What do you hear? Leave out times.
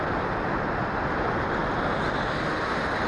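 Steady rushing wind noise on a small keychain camera's microphone as it flies at altitude, with a faint high whine that rises and falls a few times.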